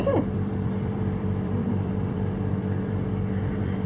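A steady low mechanical hum, with the tail of a laugh in the first half-second.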